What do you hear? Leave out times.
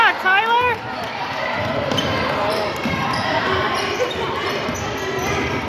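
A basketball bouncing on a hardwood gym floor and sneakers squeaking, in a large echoing hall.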